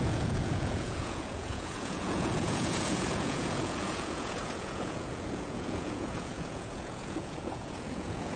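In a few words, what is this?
wind and waves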